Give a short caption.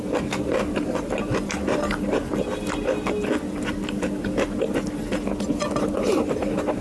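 Close-up eating sounds: fingers picking and scraping chopped herb leaves on a plate and a mouth chewing.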